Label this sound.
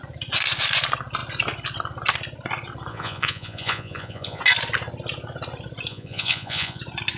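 snail shells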